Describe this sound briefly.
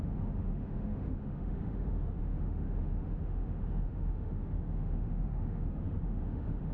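Steady low rumble of a car's tyres and engine cruising through a road tunnel, heard from inside the cabin.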